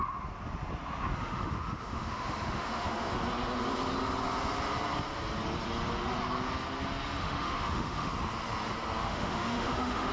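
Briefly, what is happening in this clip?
Several Mini Max racing karts' two-stroke engines running in a pack, their overlapping engine notes rising and falling as the karts accelerate out of and lift into corners.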